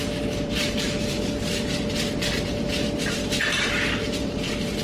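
Aluminium foil on a baking sheet crinkling and rustling under a hand rubbing oil across it, in a series of short irregular swishes with one louder crinkle about three and a half seconds in.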